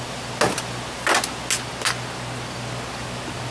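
Plastic friction clips of a Toyota Land Cruiser rear door trim panel popping loose as the panel is pried away from the door: four sharp pops in quick succession starting under half a second in, the second a little longer.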